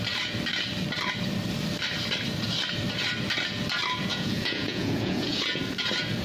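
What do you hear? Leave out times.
Metal spatula scraping and clanking against a wok as fried rice is stir-fried.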